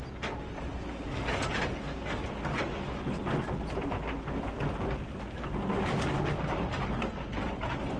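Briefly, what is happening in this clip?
Kobelco hydraulic excavator's diesel engine running steadily as it digs among boulders, with repeated knocks and scrapes of the steel bucket against rock and stone.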